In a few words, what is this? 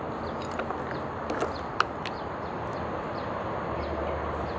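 stirring drink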